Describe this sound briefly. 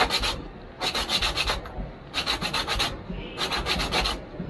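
Sandpaper being rubbed by hand over the rough side of a wooden block to smooth it: quick back-and-forth scratching strokes in about eleven short spells with brief pauses between.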